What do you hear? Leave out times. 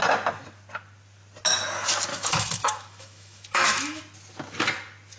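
Kitchenware being handled in four short bursts of knocks and clinks: the Thermomix lid set down on the bench, a baking tin put down, and the stainless-steel mixing bowl lifted off its base.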